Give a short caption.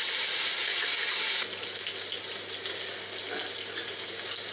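Lingcod fish cakes frying in oil in a pan: a steady sizzling hiss with small crackles and pops.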